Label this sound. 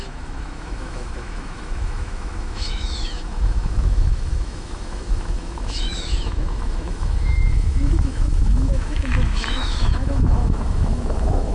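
bird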